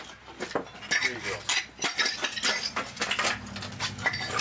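Irregular knocks and blows with clinking and rattling of broken glass as a CRT television is smashed apart.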